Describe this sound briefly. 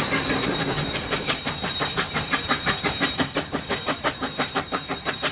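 Queensland Rail C17 class steam locomotive 974 working along the line, its exhaust chuffing in a steady, even rhythm of beats.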